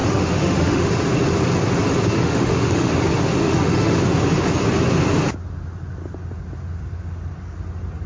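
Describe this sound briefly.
A motor or engine running steadily with a constant low hum, loud and even throughout.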